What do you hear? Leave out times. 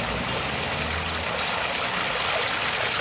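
Small waterfall of a decorative fountain splashing steadily into its shallow pool, a continuous rush of falling water.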